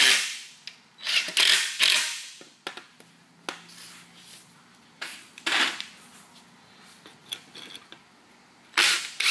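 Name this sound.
cordless drill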